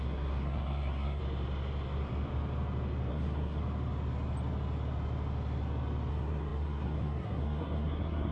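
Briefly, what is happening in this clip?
John Deere 4020 tractor's six-cylinder engine running steadily under load, heard from inside the cab while it tows a chain harrow over the field.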